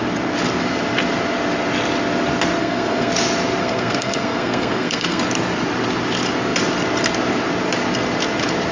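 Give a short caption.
Plastic K'nex pieces clicking and knocking as they are handled and snapped into place while a chain tensioner is fitted to a chain-driven K'nex mechanism: scattered sharp clicks.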